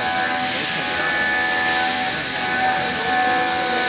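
CHENCAN SG1525 gantry CNC machining centre milling aluminium with an end mill. Steady hiss from the nozzles aimed at the cutter, with high cutting tones that fade in and out.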